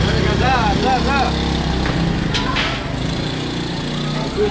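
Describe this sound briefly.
Busy street-market ambience: a motorcycle engine running and passing close by, over the chatter of many voices.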